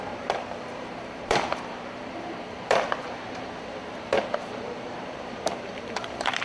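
A series of kicks smacking a handheld kick target: five sharp slaps, about one every second and a half, the second one the loudest. Applause starts near the end.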